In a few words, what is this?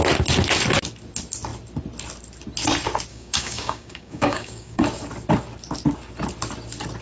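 salt pouring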